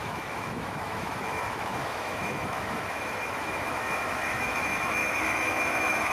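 Boeing 747's jet engines running with a steady high whine over a broad rush of noise, growing slowly louder.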